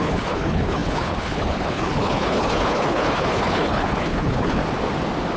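Sea waves washing against the rocks with wind on the microphone, one wash swelling louder about one and a half to three and a half seconds in.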